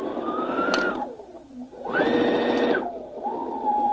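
Baby Lock Jubilant sewing machine straight-stitching along a zipper with the zipper foot. It runs in three spurts: it speeds up, slows for a moment, runs fast, then runs steadier and slower near the end.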